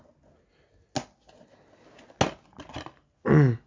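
Plastic DVD keep case being opened: two sharp plastic clicks about a second and a quarter apart as the latch and hinge snap.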